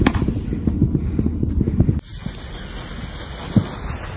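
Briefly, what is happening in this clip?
Multi-shot aerial firework launching stars, a quick irregular series of sharp pops over a low rumble.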